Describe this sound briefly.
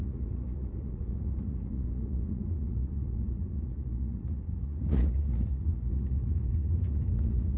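A car driving along the road: a steady low rumble of engine and tyres.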